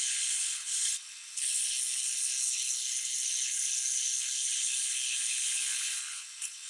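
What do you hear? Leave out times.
A wood lathe turning tool cutting across the face of a spinning disc of hard wood.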